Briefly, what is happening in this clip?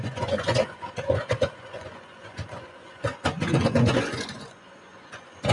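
Scattered light clicks and scrapes of a metal measuring spoon against a spice jar and a steel mixing bowl as ground spice is measured out.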